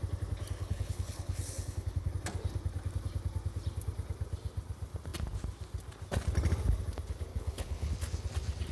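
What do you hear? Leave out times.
Honda Magna 50's small single-cylinder four-stroke engine running with a steady, fast pulsing beat, picked up by a camera mounted on the bike. A few clicks and knocks come through.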